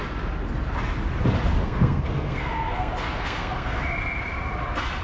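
Ice hockey play close to the net: skate blades scraping and carving on the ice, with sharp clacks and knocks of sticks and puck several times over the steady background of a large rink.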